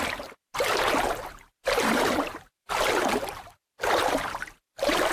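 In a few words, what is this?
water splash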